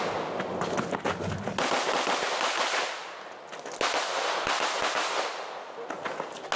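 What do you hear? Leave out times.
Pistol shots fired in quick strings: clusters of several rapid shots, with short pauses between them. Each shot trails off in an echo.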